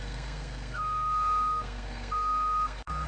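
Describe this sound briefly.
Rough-terrain mobile crane's diesel engine running steadily through a lift.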